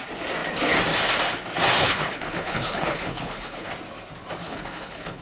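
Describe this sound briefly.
Roller shutter being raised over a window.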